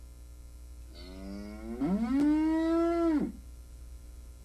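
A cow mooing once: a long call that rises in pitch and then holds steady, lasting about two seconds from about a second in.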